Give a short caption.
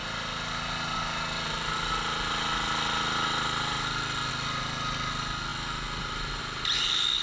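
Small gasoline engine of a homebuilt engine-driven welder running steadily.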